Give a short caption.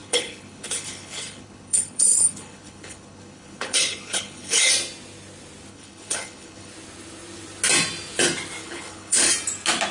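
Stainless steel lid clinking and scraping against the rim of a frying pan as it is handled and lifted off.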